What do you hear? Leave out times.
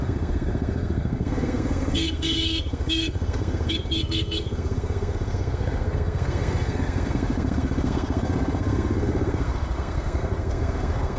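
Motorcycle engine and exhaust running under way, heard close up from the rider's own bike.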